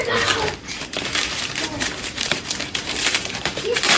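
Plastic bubble wrap around a potted plant crinkling and rustling as it is handled, with irregular small crackles.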